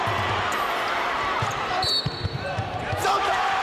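Game sound from a basketball game in a gym: crowd noise with the ball bouncing on the hardwood floor, and a short high squeak about halfway through.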